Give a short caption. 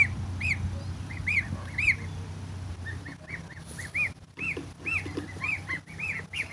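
Small birds chirping: quick bursts of short, high chirps again and again. Under them.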